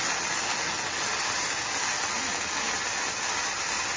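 KOBE MIG-272 PRO MIG welder running a bead on thick steel plate: the steady sizzling of the welding arc, held without a break.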